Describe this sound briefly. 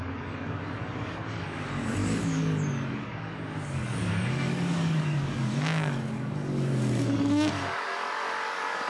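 Classic race car engines passing on a circuit, their pitch rising and falling as they go through the gears.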